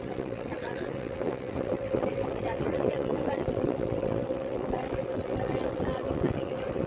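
A river ferry's engine running steadily: one constant hum over an even low rumble, with wind on the microphone.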